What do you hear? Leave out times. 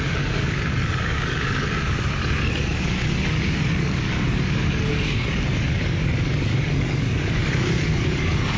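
Motor scooter riding in dense motorbike and car traffic: steady engine and road noise with a strong low rumble.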